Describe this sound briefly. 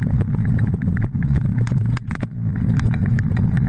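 A vehicle running steadily: a constant low engine drone with road noise and a few brief ticks.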